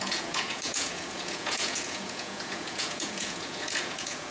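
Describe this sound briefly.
Lock pick raking and probing the pins inside a Keso 2000 cylinder, giving faint, irregular small metallic clicks and scratches.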